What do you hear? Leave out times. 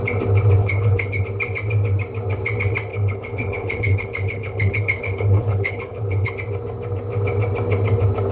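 Holbrook C8 metal lathe running steadily while a high-speed steel tool takes a light cut, about 3 thou, on thin-walled steel tube.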